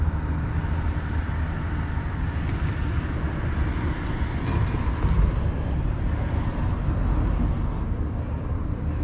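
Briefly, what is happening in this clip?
A motor vehicle's engine running steadily, a low even hum with outdoor background noise.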